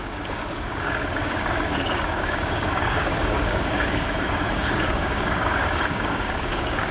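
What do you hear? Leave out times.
Class 37 diesel-electric locomotive's English Electric V12 engine working hard under power, heard from inside a hauled coach together with the running of the train.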